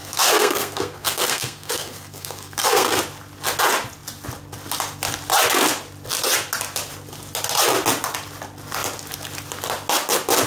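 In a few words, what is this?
packing tape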